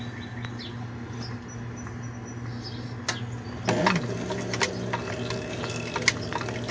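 Cobra Class 26 leather sewing machine: the motor hums steadily, then about four seconds in the machine starts running with the bobbin winder spinning. Its mechanism gives irregular light clicks as it sews and winds the bobbin.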